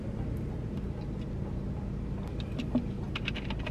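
Steady low hum of a car running, heard from inside the cabin, with a few small clicks and rustles in the last second and a half.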